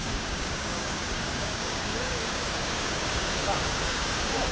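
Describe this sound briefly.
Steady rush of water cascading down the walls of a 9/11 Memorial reflecting pool, a large man-made waterfall, holding an even level throughout.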